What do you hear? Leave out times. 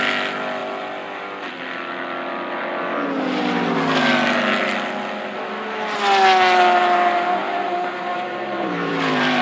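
GT race cars braking hard for a corner one after another, their engine notes falling in steps as they downshift. Several cars come through in turn, each a fresh swell of engine sound.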